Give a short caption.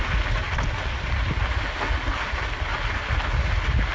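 Wind buffeting the microphone over the hiss and crunch of bicycle tyres rolling fast on a loose sandy dirt track, with a few sharp clicks and rattles from the bike.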